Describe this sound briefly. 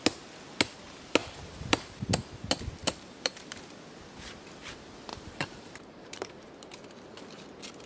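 A hammer striking volcanic rock.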